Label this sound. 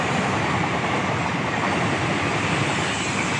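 train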